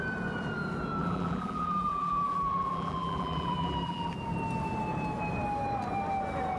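Police motorcycle siren held at a high pitch, then sliding slowly and steadily down in pitch as it winds down, over a low rumble of engine and road noise.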